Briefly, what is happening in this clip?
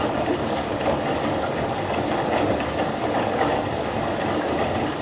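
Hoover Dynamic Next washing machine's drum turning during the main wash: wet laundry tumbling and water sloshing inside the drum, with a few small knocks.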